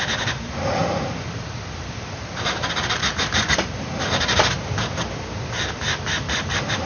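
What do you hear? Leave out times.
Compressed charcoal stick scratching faintly on drawing paper in several short runs of quick strokes, hatching hair, with brief pauses between runs.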